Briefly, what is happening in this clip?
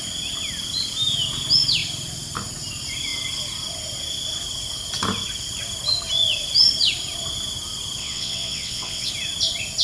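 Outdoor ambience: a steady high insect drone throughout.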